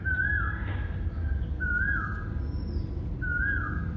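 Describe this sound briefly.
Chickens calling in the background.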